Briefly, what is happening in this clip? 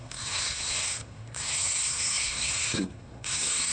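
Fishing reel's drag ratcheting as a hooked fish pulls line off against the bent boat rod, in three runs that start and stop abruptly: the fish is taking line.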